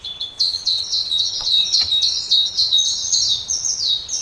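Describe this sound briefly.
Wild songbirds singing.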